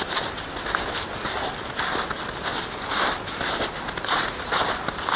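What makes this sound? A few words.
footsteps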